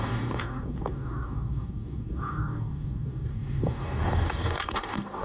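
Low engine rumble of a school bus driving past, heard from inside a car, swelling about three and a half seconds in and then falling away. A few sharp clicks near the end.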